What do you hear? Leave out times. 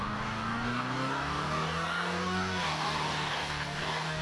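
Ford 4.6L V8 revving hard while the rear tires spin and squeal in a burnout.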